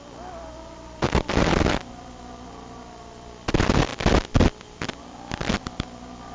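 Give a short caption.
Loud bursts of hissing static from the FPV goggles' analog video receiver audio.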